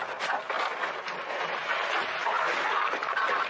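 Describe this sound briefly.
Knocks and scraping of a heavy wooden window frame being carried down a ladder, with a man's short grunts and mutters of effort.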